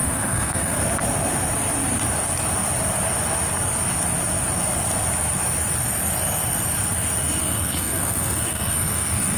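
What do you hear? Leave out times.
A brush-pile fire of broken tree branches burning.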